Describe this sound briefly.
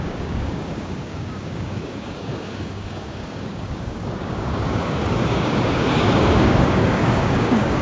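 Ocean surf breaking and washing up the beach.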